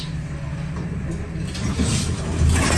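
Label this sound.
elevator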